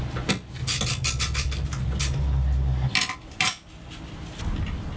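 Small metal hardware clinking and tapping as a spacer and bolt are worked into the mounting of an RV power-step motor: a run of light clicks, then two louder clinks about three seconds in. A steady low hum runs underneath and drops out for a moment after the louder clinks.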